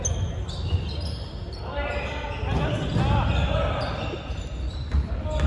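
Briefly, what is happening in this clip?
Basketball bouncing on a hardwood court during play in a large sports hall, with a few brief high squeaks from sneakers on the floor and players' voices calling out.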